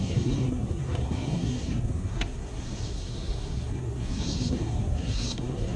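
Steady wind rumble on the microphone, with a few soft swishes of fly line through the air as the fly rod is cast, most of them in the second half.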